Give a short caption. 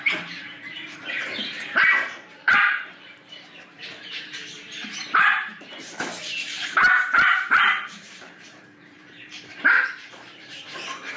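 A puppy barking: sharp, high-pitched yaps at irregular intervals, some coming in quick runs of two or three.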